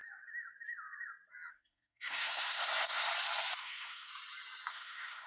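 A batter-coated stuffed green chilli (mirchi bajji) deep-frying in hot oil: about two seconds in, a sudden loud sizzling hiss starts, then settles to a steady sizzle. Before it, faint wet sounds of the chilli being turned in the batter.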